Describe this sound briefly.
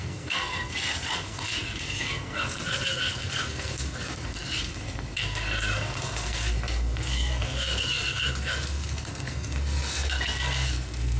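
Metal spatula scraping and tapping against a wok as a thin egg omelette is fried, loosened and folded, with the egg sizzling.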